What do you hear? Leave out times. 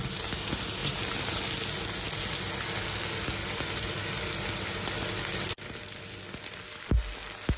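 Zucchini strips sizzling in hot olive oil in a frying pan.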